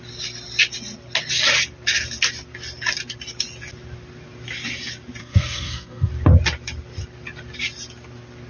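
Unboxing handling sounds: white cardboard packaging, paper sheets and plastic film rustling and sliding under the hands in short scrapes. A soft thump and then a single sharp knock come about five and six seconds in; the knock is the loudest sound.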